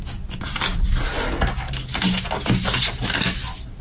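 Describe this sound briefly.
Thin two-colour origami paper rustling and crinkling as hands fold it, with sharp crackles as creases are pressed flat.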